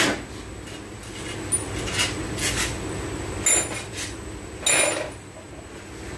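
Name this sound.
impact wrench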